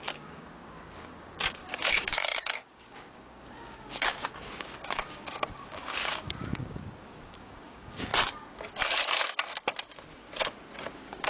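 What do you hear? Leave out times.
Metal clock-repair tools and small parts being handled and set down: irregular clinks and clatters, many in quick clusters of several knocks, with handling noise between.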